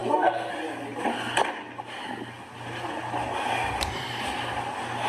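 Audio of a handheld phone recording of a scuffle, played back: muffled voices at first, then rustling and scraping noise with a low rumble, with a sharp click about four seconds in.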